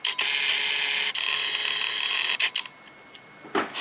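Camera lens autofocus motor whirring for about two and a half seconds while it hunts for focus, with a click as it starts, another partway through and a couple more as it stops.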